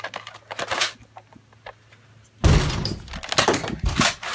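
A few faint clicks, then about halfway through a sudden burst of scuffling and handling noise followed by several sharp knocks and thuds in quick succession.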